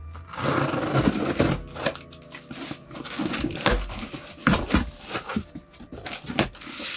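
Scissors slitting the packing tape on a cardboard box, with tape and cardboard tearing and crinkling in a string of short, sharp rips and rustles.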